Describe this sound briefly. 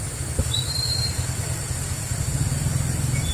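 Outdoor rural ambience.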